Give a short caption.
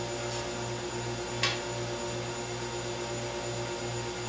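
Steady electrical mains hum, with a few faint clicks scattered through it.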